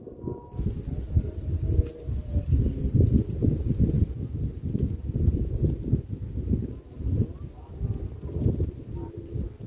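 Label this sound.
wind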